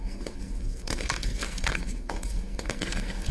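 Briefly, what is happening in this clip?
Blocks of gym chalk crunching and crumbling as bare hands squeeze and crush them into powder: a string of dry, crisp crunches.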